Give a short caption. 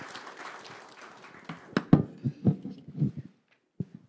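Audience applauding.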